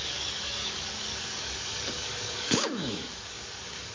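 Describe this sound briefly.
Light metallic clinks of gears and a shaft being fitted into an engine's timing gear case over a steady hiss.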